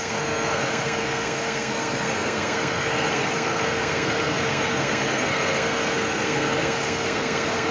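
Milling machine spindle running as its ball-ended cutter rough-machines contours into a block of carbon foam: a steady hiss with a steady mid-pitched whine.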